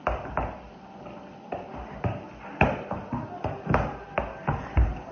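A soccer ball being juggled off bare feet: a quick, irregular run of soft taps and thuds, a few of them louder.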